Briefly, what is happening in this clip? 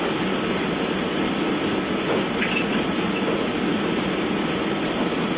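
Steady, even rushing noise with a faint hum and no speech, unchanging throughout.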